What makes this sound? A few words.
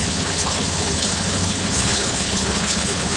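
scooter engine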